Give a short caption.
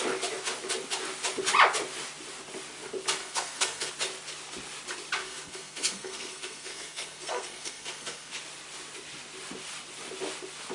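Handheld whiteboard eraser wiping marker off a whiteboard.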